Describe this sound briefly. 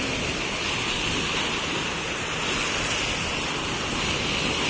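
Sea surf breaking and washing up a sandy beach, a steady rush of water.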